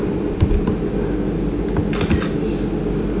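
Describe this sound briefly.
A few soft computer keyboard clicks over a steady low room hum.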